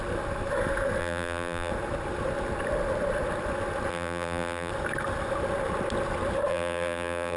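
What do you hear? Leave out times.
Muffled underwater sound from a GoPro in its waterproof housing just below the surface: steady water noise with bubbling and irregular knocks and clicks.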